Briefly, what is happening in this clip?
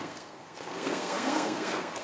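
Handling noise of a nylon backpack as its detachable front pocket is unfastened and pulled off: fabric rustling and scraping.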